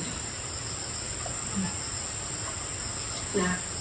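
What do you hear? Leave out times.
Crickets chirping in a steady, high-pitched continuous chorus, with a few brief falling vocal sounds over it.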